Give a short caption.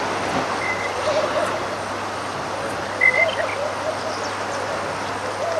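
Waterhole ambience.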